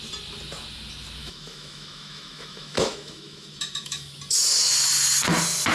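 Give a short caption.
Small clinks and knocks of hands working with tools and parts while fitting a tubeless bike tyre.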